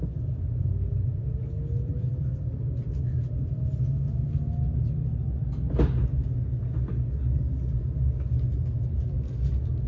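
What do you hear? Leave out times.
JR Central N700S Shinkansen car interior: the steady low rumble of the running train, with a faint motor whine slowly rising in pitch as the train gathers speed.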